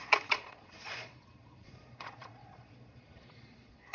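A few light knocks of hard plastic being handled, then a loud clatter and rustle near the end as a plastic toy truck is pushed into a woven plastic sack.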